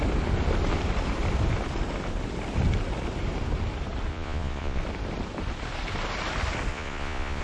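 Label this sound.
wind noise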